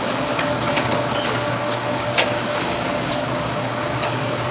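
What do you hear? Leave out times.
Pilot boat's engines running with a steady drone and a thin steady whine, heard inside the wheelhouse, with a few sharp knocks scattered through.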